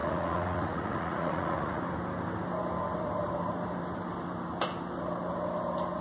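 Steady background rumble with a faint constant hum, and a single sharp click about four and a half seconds in.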